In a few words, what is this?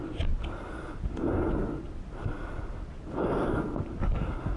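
breathing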